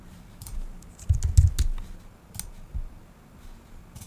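Computer keyboard keystrokes and mouse clicks: a scatter of sharp clicks, with a few louder dull thumps about one and a half seconds in.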